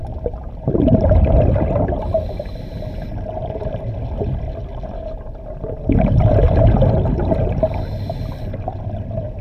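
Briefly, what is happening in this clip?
A scuba diver breathing through a regulator underwater: a short hiss on each inhale.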